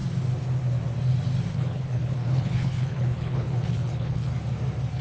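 Engine of a lifted 4x4 rock crawler running steadily at low revs, a constant low drone as it crawls up a boulder.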